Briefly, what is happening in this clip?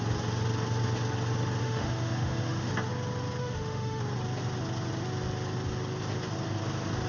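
A small engine droning steadily, heard from aboard the vehicle as it drives through heavy rain, under a constant hiss of rain and wet road.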